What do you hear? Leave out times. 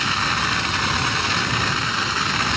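Water fire extinguisher discharging.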